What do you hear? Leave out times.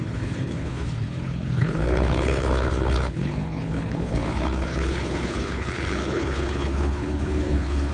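Several side-by-side UTV race engines revving on a dirt flat track, their pitch climbing and falling again and again as the machines accelerate down the straights and back off for the turns, over a steady low rumble.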